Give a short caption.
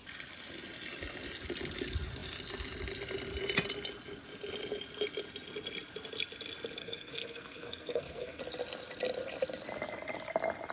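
Water poured in a steady stream from an enamel kettle into glass jars of plums and sugar, its tone rising as each jar fills.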